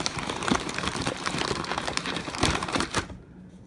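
Printed plastic Oreo wrapper crinkling as hands handle and open it. The crinkling stops about three seconds in, and a single small click follows near the end.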